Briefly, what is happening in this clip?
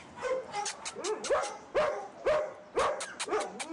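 Dogs barking in quick, repeated short barks. A few short runs of fast sharp clicks come between them.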